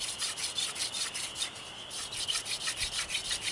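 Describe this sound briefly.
A wooden hand drill spun back and forth between the palms on a fireboard: a fast, rhythmic wood-on-wood rubbing with a steady squeak, friction fire-lighting to raise an ember.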